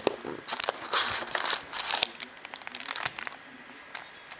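Rustling, crinkling and light tapping as a cardboard trading-card box, its plastic shrink-wrap and the foil packs inside are handled and the packs are pulled out and stacked. The sounds come in scattered bursts, busiest about a second in and near two seconds.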